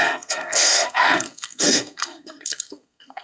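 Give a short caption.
Close-miked wet eating sounds of spicy beef meatball soup with beef fat: irregular chewing and slurping, with a wooden spoon scooping through the broth.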